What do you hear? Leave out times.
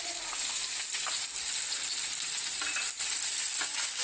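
Chopped onion, garlic and ginger sizzling in hot oil in a frying pan, with a wooden spatula scraping and tapping against the pan as it is stirred.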